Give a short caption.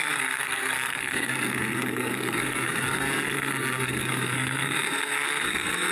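DJI Flame Wheel quadcopter's electric motors and propellers buzzing steadily, heard close up from on board with a rushing of air.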